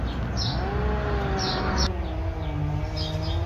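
A few faint, short bird chirps over a low steady hum, with a long, slowly wavering tone in the background from about a second in.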